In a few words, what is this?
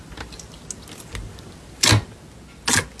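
slime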